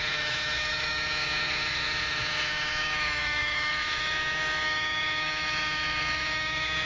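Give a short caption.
Thunder Tiger 30 nitro RC helicopter in flight: its small two-stroke glow engine and rotors give a steady high whine. The pitch dips and rises a few times as it manoeuvres.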